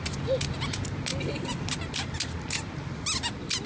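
A toddler's squeaky shoes squeaking with each quick step on stone paving, about three to four short chirps a second in an uneven run.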